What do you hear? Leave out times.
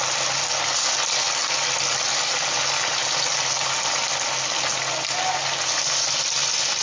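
Marinated taro (arbi) pieces sizzling as they deep-fry in hot oil in a steel kadhai.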